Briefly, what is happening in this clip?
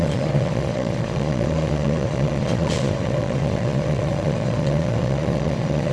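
Caterpillar C13 ACERT diesel engine of a NABI 40-foot transit bus, heard from on board while it runs.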